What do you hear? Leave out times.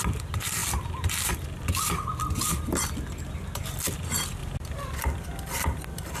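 Large kitchen knife chopping lemongrass and slicing a pale root on a thick wooden chopping block: irregular sharp knocks of the blade hitting the wood, about a dozen loud ones, with softer cutting sounds in between.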